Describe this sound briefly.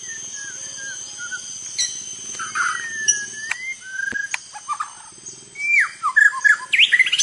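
White-rumped shama (murai batu) singing: phrases of loud, clear whistles that swoop up and down, separated by short pauses.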